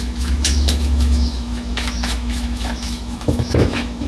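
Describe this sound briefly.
Tarot cards being shuffled by hand in several bursts of rapid flicking and riffling, with quieter stretches between.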